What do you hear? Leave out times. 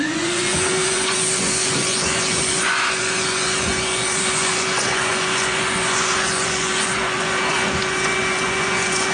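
Vacuum cleaner switched on.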